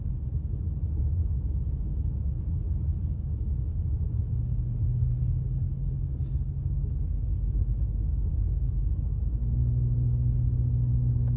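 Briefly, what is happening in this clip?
Car driving on a wet road, heard from inside the cabin: a steady low rumble of engine and tyres.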